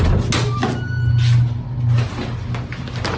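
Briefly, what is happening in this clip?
Irregular light taps and clicks.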